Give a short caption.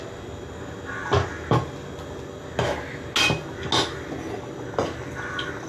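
Metal ladle stirring a thin curry in a metal pot, clinking and knocking against the pot's sides and bottom: a string of about nine sharp, irregular clinks.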